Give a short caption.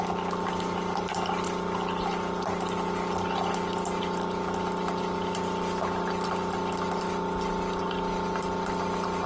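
Keurig K-Elite single-serve coffee maker brewing a 10-ounce cup.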